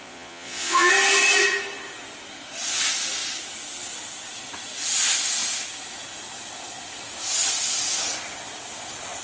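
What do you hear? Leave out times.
LMS Princess Royal class 4-6-2 steam locomotive No. 6201 Princess Elizabeth working under steam.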